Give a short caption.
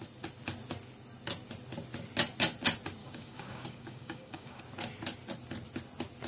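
Metal hand whisk clicking and knocking against a glass bowl while folding flour into a thick cake batter.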